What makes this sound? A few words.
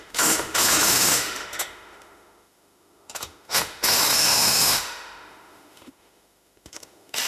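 power driver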